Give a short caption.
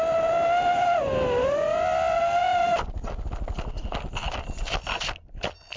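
5-inch, 4S FPV quadcopter's brushless motors and propellers whining, as heard by its onboard camera, the pitch rising and falling with the throttle.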